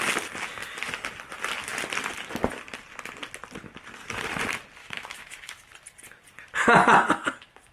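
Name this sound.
plastic bag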